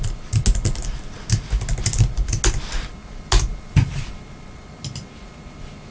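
Computer keyboard being typed on: a run of quick key clicks, busy for the first few seconds, with two louder keystrokes about three and a half and four seconds in, then thinning out and stopping near the end.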